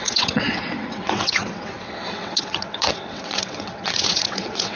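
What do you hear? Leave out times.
Crusty bread crackling as it is torn apart by hand, with rustling of the plastic bag and wrapping paper around it: faint, irregular crackles, a few sharper ones.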